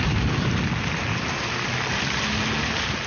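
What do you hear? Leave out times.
Wind buffeting the microphone in a steady hiss over a low rumble.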